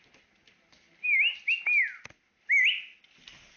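Caique whistling: three short, wavering whistles, two close together with the second sliding down at its end, then a third about half a second later. A sharp click follows the second whistle, and a soft scuffling noise comes in near the end.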